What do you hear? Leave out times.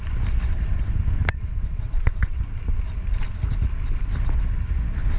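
Wind buffeting the microphone of a camera on a moving bicycle, with road rumble and irregular rattles from the ride over the pavement.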